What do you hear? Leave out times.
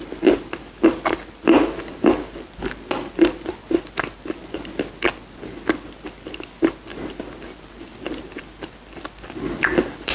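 Close-miked biting and chewing of a wet, crunchy white dessert: irregular sharp crunches and crackles over steady wet chewing.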